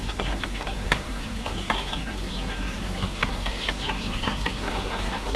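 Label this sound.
chicken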